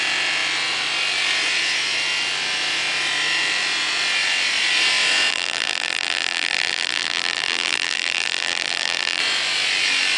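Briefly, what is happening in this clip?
Electric animal clippers buzzing steadily as they shear a llama's fleece.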